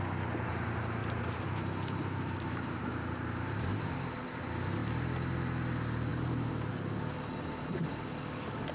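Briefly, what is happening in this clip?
Car engine running with road noise, heard from inside the car as it drives slowly.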